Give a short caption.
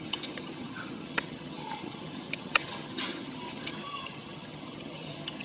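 Scattered sharp clicks and crunches of macaques chewing food, over a steady low hum, with a few short high chirps.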